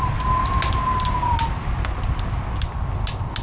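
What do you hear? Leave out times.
A steel kitchen knife cutting the skin off a raw pumpkin wedge on a wooden board: irregular crisp clicks and scrapes as the blade slices through the rind and knocks the board. Underneath runs a steady low hum, and a faint wavering whistle-like tone comes and goes.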